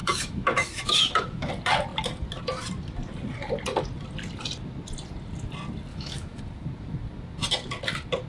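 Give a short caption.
A spoon stirring lentil dal in a stainless steel pressure cooker, scraping and clinking against the metal pot in bursts, with liquid sloshing as water is stirred in.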